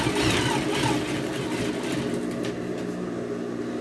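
Electric sewing machine running steadily, stitching a side seam, with a burst of brighter noise in the first second or so.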